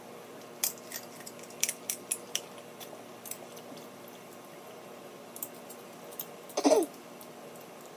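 Close-miked eating of snow crab: sharp cracks and snaps of crab shell being broken apart by hand, with small clicks and chewing. About six and a half seconds in comes one brief, louder sound that falls in pitch.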